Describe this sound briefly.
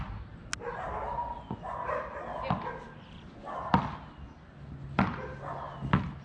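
Beach tennis paddles hitting the ball back and forth in a rally.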